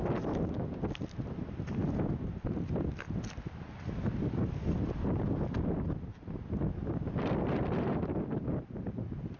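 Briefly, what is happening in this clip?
Wind buffeting the microphone in gusts, a rumbling noise that rises and falls.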